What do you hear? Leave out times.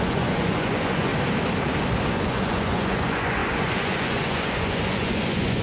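Ocean surf breaking on a sandy beach.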